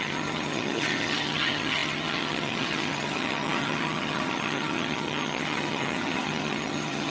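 ERW steel tube mill running: a steady, loud mix of machinery noise from the mill's roller stands and drives, with coolant water spraying at the weld area, as welded pipe feeds out along the run-out roller table.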